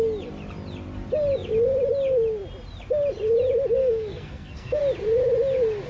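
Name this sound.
dove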